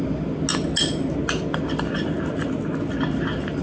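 Metal spoon clinking and scraping against a white ceramic bowl while a thick paste is stirred: a few sharp clinks, the loudest about a second in, then lighter ticks, over a steady low room hum.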